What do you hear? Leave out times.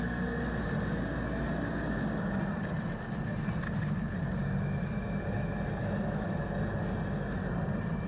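Side-by-side UTV engine running under changing throttle while driving over sand dunes, its note rising and falling, with steady road and wind noise.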